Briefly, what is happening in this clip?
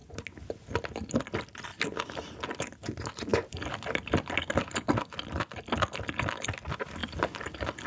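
Raw spoon worm (gaebul) being chewed close to the microphone: a dense, unbroken run of rapid crunchy, rubbery bites.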